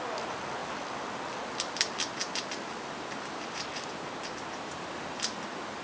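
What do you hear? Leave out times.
Eastern gray squirrel gnawing at food held in its paws, heard as bursts of small sharp clicks over a steady outdoor hiss.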